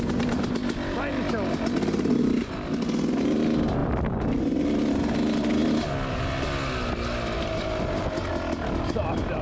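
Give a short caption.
Yamaha YZ250X two-stroke dirt bike engine being ridden, revving up and down over and over with its pitch rising and falling through the gears.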